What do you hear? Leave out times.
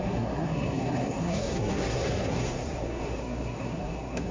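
Running noise heard inside a Taiwan Railway EMU700 electric multiple-unit car, with another train rushing past on the next track.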